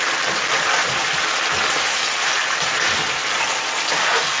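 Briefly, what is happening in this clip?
Chicken drumsticks sizzling in a frying pan in a thick soy and ginger sauce, stirred, with a handful of sharp knocks and scrapes of the utensil against the pan.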